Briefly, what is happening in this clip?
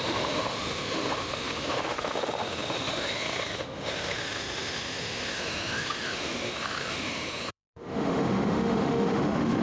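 Electric drill with a paddle mixer churning epoxy resin mortar in a plastic bucket, its motor whine wavering in pitch as the load changes.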